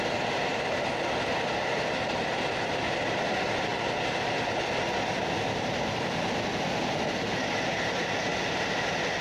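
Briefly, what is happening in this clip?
Inside a KiHa 40 diesel railcar running along the line: its N-DMF13HZI diesel engine drones steadily over the wheel and rail noise.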